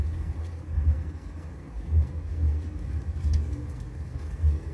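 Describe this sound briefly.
Wood fire burning under a braai grid of grilling fish: sparse crackles and pops over a low, uneven rumble of the flames.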